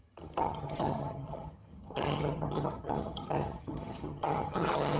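A short iron pipe and tools being handled and set down on a wooden workbench: a series of irregular knocks and scrapes, the loudest near the end.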